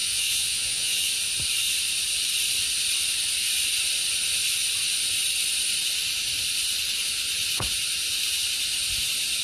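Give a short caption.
Shallow rainforest stream running with a steady hiss.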